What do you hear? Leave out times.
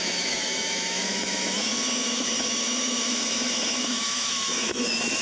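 Cordless drill spinning up and boring a hole through a wooden board with a large twist bit.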